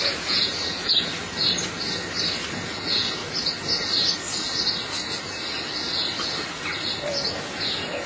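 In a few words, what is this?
bird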